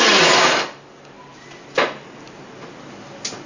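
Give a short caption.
A spoon clinking now and then against a steel pot of boiling boba, over a steady hum.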